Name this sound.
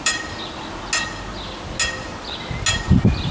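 crossing bell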